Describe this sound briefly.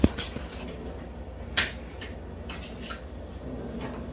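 American Bully puppies chewing on baked pork ears: scattered soft crunches and clicks.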